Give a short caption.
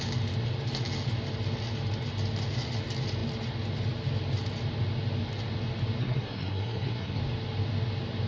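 Steady low background hum with faint, scattered small clicks and rattles of crushed mirror glass being spooned from a plastic cup into a silicone mold.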